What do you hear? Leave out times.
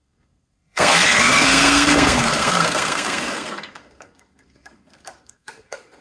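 Snow blower's electric starter cranking the engine with the spark plug out.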